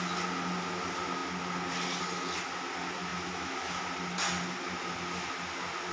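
Steady mechanical hum with a constant low drone and a thin higher tone over a hiss, broken by a short sharp knock about four seconds in.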